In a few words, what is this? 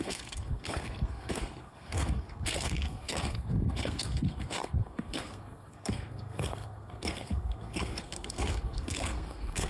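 footsteps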